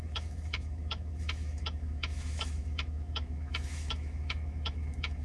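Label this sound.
turn signal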